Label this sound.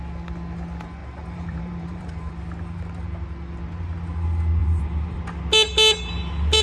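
wheelchair horn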